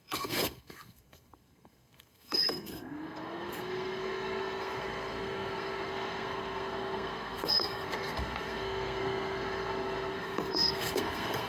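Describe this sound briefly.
Knocks and rustles of handling.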